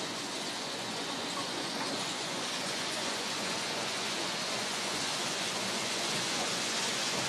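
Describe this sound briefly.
Wheel loader tipping a bucket of aggregate into a steel dump-truck body: a dense rattling hiss of pouring stone over heavy machinery running.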